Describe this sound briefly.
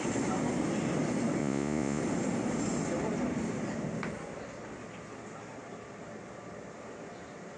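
Seoul Subway Line 2 train running through a tunnel, heard from inside the car.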